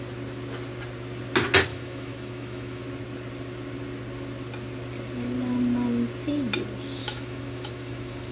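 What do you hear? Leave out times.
Kitchenware clinking at a sink.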